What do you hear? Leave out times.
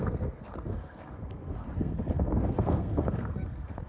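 Strong wind buffeting the microphone in a steady low rumble, with geese honking now and then overhead.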